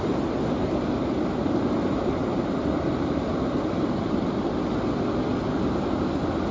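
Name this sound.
surf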